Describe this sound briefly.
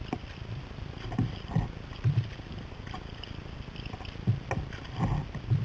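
Sea kayak being paddled: a steady wash of water with irregular sharp knocks and splashes.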